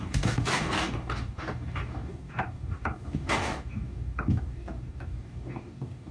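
Italian greyhound shifting on a linoleum floor, its nails and wagging tail making scattered light clicks and taps, with a stronger tap about three seconds in.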